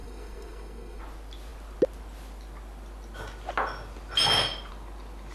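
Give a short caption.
Knife and fork clinking on a dinner plate while eating.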